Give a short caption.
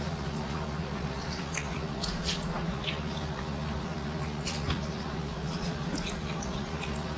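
Close-miked eating by hand: chewing and wet mouth smacks with many small sticky clicks as rice and meat are eaten.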